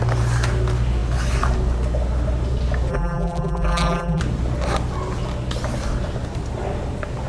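Leather lace being pulled through punched holes in a piece of leather while lacing a cross stitch: about four brief scratchy pulls, over a steady low hum.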